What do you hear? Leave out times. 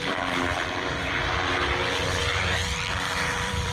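SAB Goblin 700 KSE electric RC helicopter with a Scorpion brushless motor flying aerobatics.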